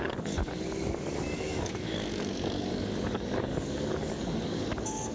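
Auto-rickshaw engine running and road noise while riding in traffic, with a short beep near the end.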